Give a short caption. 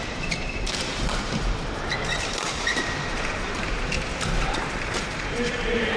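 Badminton rackets striking a shuttlecock in a fast doubles rally: several sharp smacks.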